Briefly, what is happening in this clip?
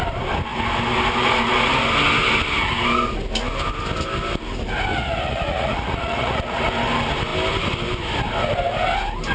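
BMW E36 M3's straight-six engine revving up and down over and over during drifts, heard from inside the cabin, with tyres skidding.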